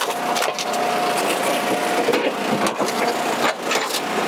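Northern red oak round being forced through the box wedge of a hydraulic log splitter: the wood cracks and crunches in a string of sharp snaps over the splitter's engine running steadily underneath.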